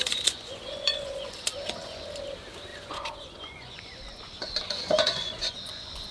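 Metal spoons clinking and scraping against plates while eating, with a cluster of clinks at the start and more about four and a half seconds in. Birds chirp in the background.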